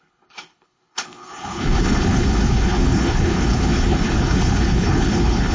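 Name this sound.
oil burner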